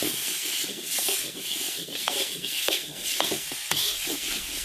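A spatula stirring and scraping in an iron wok, with many short, uneven scrapes over a steady sizzle of pork cracklings and eggplant strips frying in lard.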